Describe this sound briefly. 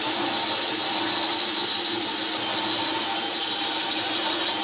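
Cordless drill running a large hole saw through thick fiberglass.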